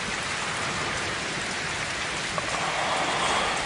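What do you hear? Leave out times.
Steady rain ambience, an even patter.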